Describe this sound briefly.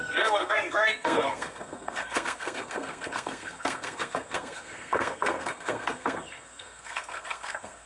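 Chopping herbs on a wooden cutting board with a handmade ulu knife: a run of irregular sharp knocks as the blade strikes the board.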